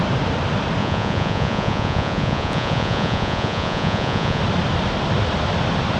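Steady rush of a fast-flowing river running white over rocks, an even noise with no change in level.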